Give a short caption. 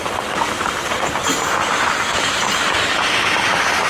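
Steel spring-tooth harrow dragged over freshly spread crusher-run gravel, its teeth scraping and rattling through the stone in a steady grind.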